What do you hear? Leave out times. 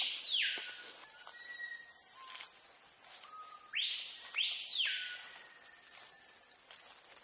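Tropical forest ambience: a steady high-pitched insect drone.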